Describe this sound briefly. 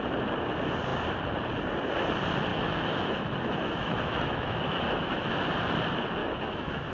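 Steady wind noise on the microphone over the wash of waves, with a boat moving through a rough, choppy sea.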